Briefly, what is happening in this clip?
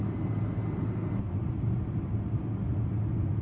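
Boeing 747-400 jet engines heard from inside the cabin.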